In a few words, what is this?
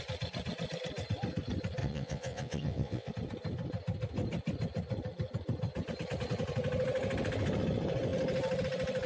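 boat engine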